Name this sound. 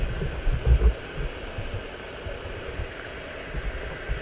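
underwater camera housing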